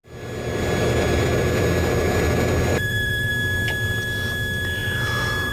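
A faint, steady high-pitched whine from a toroidal transformer circuit being pulsed at about 1.6 kHz. Over the first half there is a rushing noise, which cuts off suddenly about two and a half seconds in.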